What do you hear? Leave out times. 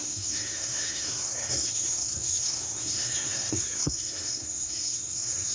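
Crickets chirping steadily in a high, even pulsing trill, with a few soft thumps.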